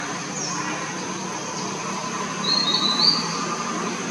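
Forest ambience: birds chirping, with a short run of high chirps about three seconds in the loudest, over a steady high-pitched insect drone.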